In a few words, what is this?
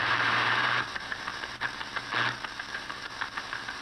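radio static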